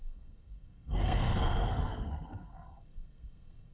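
A man's single long sigh, a breathy exhale that starts about a second in and trails off.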